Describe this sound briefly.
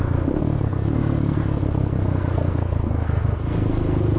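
Honda Grom (MSX125) single-cylinder engine running at fairly steady low revs as the bike filters slowly between queued cars.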